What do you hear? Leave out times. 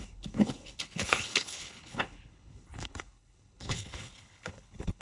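Two spells of rustling with sharp light clicks.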